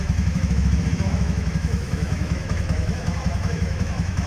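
A 2018 Jawa's 293cc single-cylinder engine idling steadily through its twin exhaust pipes, a fast, even low pulse.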